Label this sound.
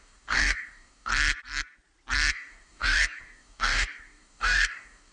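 duck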